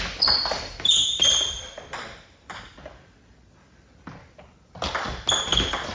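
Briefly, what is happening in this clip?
Table tennis ball knocking off rackets and the table.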